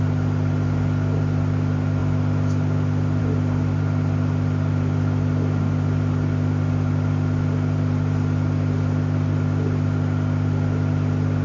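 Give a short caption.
Steady low hum with a faint hiss underneath, unchanging throughout, typical of running aquarium equipment such as a pump.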